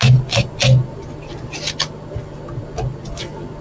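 Short scratchy strokes of a Velcro brush raked through a fly's body fibres, four quick ones in the first second, followed by a few faint ticks of fingers handling the fly.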